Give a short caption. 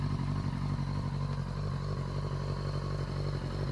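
1999 Yamaha YZF-R6's 599 cc inline-four engine idling steadily.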